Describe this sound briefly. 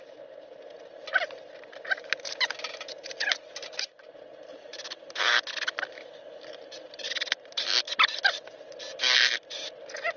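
Workbench handling noise: a string of clicks and knocks with several short scrapes as a metal can and a wooden box are handled and fitted together.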